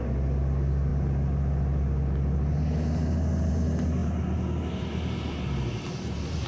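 New Flyer D40LF diesel transit bus heard from on board, its engine pulling with a strong steady low drone that climbs slightly about three seconds in. Near the end the engine note drops away and a hiss comes up.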